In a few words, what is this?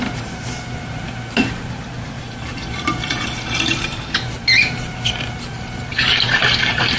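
stair climber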